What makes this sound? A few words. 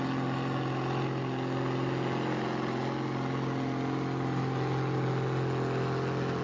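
tractor engine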